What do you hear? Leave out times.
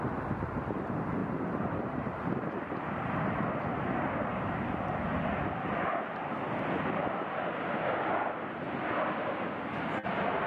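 Boeing 727-200 freighter's three Pratt & Whitney JT8D low-bypass turbofans at takeoff power as the jet climbs out overhead.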